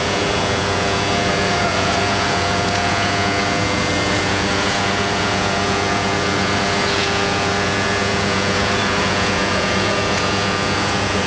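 Steady drone of heavy industrial machinery in a ferroalloy plant: an unbroken hum made of several steady tones over an even roar, with no change in level.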